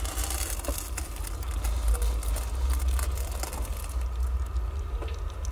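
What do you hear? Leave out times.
Newborn kittens nursing against their tabby mother cat: a close, crackly rustle of fur and bedding with many soft clicks, over a steady low rumble.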